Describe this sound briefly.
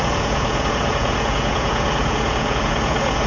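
Heavy diesel engine running steadily.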